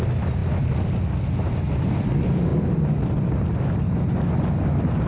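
Harley-Davidson touring motorcycle's V-twin engine running steadily at cruising speed, a continuous low drone mixed with wind rushing over the bike-mounted microphone, inside a road tunnel.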